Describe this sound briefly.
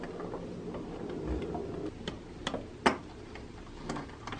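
Irregular clicks and taps of small metal parts being handled and fitted together as a 1960s pressed-steel toy dump truck is reassembled.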